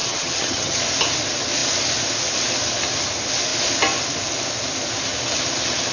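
Sweet potato stems and garlic sizzling in hot oil in a stainless steel wok as a wooden spatula stirs and tosses them. A few light knocks of the spatula on the wok stand out over the steady sizzle.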